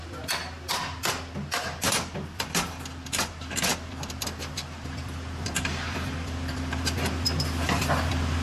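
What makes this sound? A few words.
seat slide rail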